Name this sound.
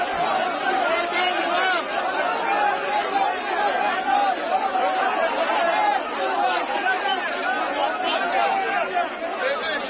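car horn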